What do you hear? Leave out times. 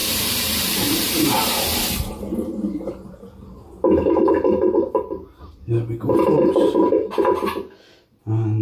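Water splashing in a bathroom sink.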